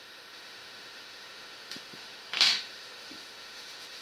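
A short, loud crinkling rustle of plastic packing wrap being pulled apart, about two and a half seconds in, with a faint click shortly before and a smaller rustle after, over a faint steady electrical hum.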